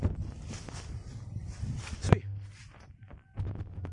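Footsteps and shuffling on dry leaf litter with a hand-held phone being moved, with one sharp knock a little past halfway.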